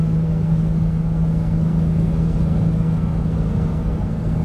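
Nissan Patrol Y60 at road speed, heard from inside the cab: a steady low drone from the engine and drivetrain over tyre and road noise. The driver says the gearbox has got noisy and needs replacing.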